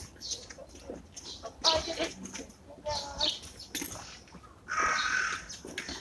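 Eurasian tree sparrows chirping in short, scattered notes, with two longer, rough calls of about a second each near the end.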